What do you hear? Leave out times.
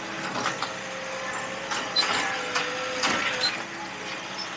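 John Deere 4052R compact tractor's diesel engine working under load, its pitch rising and falling as it pushes and box-blades asphalt millings. A few sharp clanks and crunches from the blade and material come through over the engine.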